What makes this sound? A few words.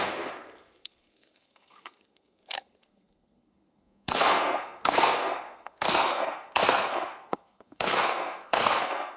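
gunshots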